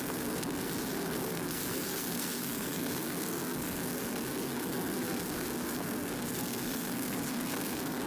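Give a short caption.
Commercial gas wok burner on a high flame giving a loud, steady rush while food is stir-fried in the wok.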